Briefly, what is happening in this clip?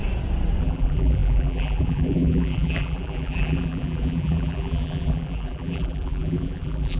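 Car driving slowly on a rough gravel road.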